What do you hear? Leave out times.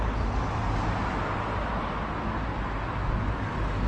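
Road traffic on a town street.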